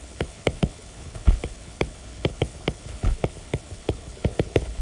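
Stylus tip tapping and clicking on a tablet's glass screen while handwriting, a faint, quick, irregular run of small taps, some in pairs.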